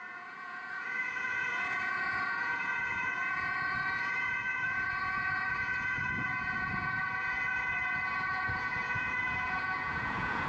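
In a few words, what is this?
ambulance siren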